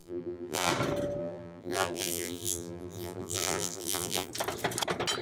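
Kitchen handling noises: one sharp knock about a second in, then scattered clicks and scrapes as a hand twists the lid of a small container.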